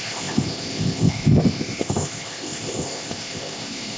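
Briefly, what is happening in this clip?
Ceramic parking tiles being set by hand into wet cement mortar.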